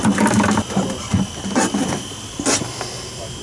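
A man's voice briefly at the start, then a few separate sharp clicks or knocks over the next two seconds, over a faint steady hum.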